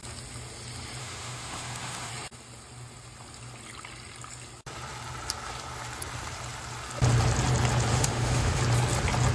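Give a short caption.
Food frying and sizzling in a stainless steel pot, with a spoon stirring and knocking against the pot a few times.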